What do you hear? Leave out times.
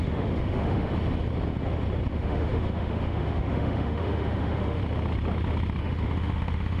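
Harley-Davidson V-twin engine running steadily at cruising speed, with wind rushing over the microphone.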